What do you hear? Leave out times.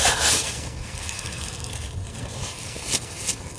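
Heavy steel beam being manhandled onto a steel mill carriage.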